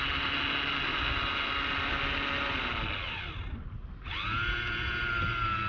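An electric motor whining under load, running steadily for about four seconds, stopping, then spinning up again with a rising pitch and running for another two seconds before winding down.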